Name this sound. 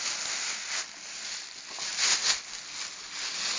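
plastic bag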